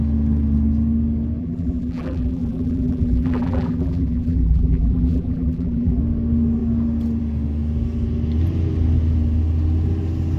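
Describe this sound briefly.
Doosan hydraulic excavator's diesel engine running steadily, heard from inside the cab, its pitch dipping and shifting a few times as the hydraulics take load while the bucket digs rocky soil. A few short knocks and scrapes of the bucket on rock.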